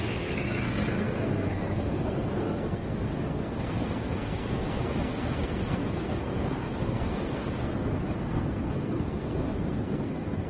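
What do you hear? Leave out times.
Wind blowing hard across the microphone, with small waves washing onto the shore of choppy open water.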